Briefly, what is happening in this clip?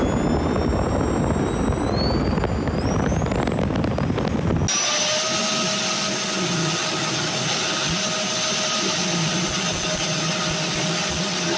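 Hybrid jet thruster, a stainless-bottle combustor fed by an electric-motor-driven 3D-printed compressor.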